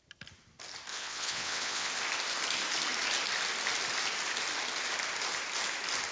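Audience applauding. The clapping starts about half a second in, swells quickly, then holds steady.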